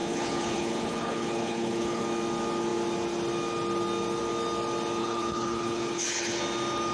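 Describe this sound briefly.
Induction heat-treatment machinery running.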